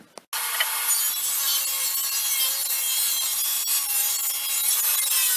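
Table saw ripping a length of 2x6 lumber along the fence: a loud, steady saw whine and cutting noise that starts abruptly about half a second in. Near the end the pitch falls as the blade winds down.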